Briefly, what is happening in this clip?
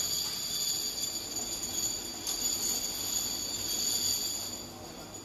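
Tumble-type shot-blasting machine with a load of metal brake shoes in its drum.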